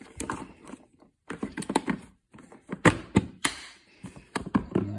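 Hard plastic storage boxes knocking and clicking together as they are handled and lifted out of a plastic crate, a string of sharp knocks with the loudest about three seconds in.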